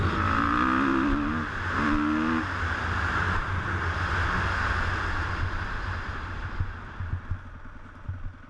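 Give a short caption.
Dirt bike engine running hard under throttle, its pitch climbing and dropping as it revs through the gears.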